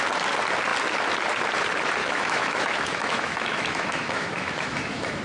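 Audience applauding, dense clapping that gradually dies down toward the end.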